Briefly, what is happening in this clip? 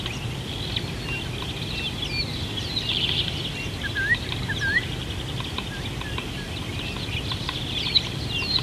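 A mixed chorus of wild birds chirping and calling, with repeated short downward-sliding calls, over a steady low background rumble.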